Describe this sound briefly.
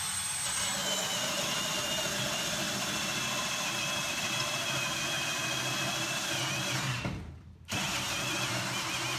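Ridgid Octane cordless drill boring a 4-inch hole saw through a wooden board, its motor whining steadily under heavy load.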